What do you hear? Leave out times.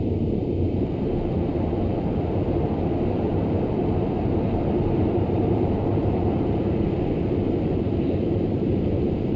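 The twin Pratt & Whitney PT6A turboprop engines and propellers of a Beechcraft King Air, running at low power while taxiing, heard from inside the cockpit as a steady, low-pitched noise.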